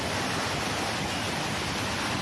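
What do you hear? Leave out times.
Steady rushing wind buffeting the microphone from a moving train over the sea, mixed with the churn of surf below.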